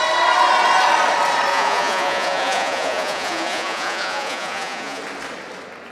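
Audience applause in a hall, starting at full strength and fading away slowly over several seconds, with a few voices over it at first.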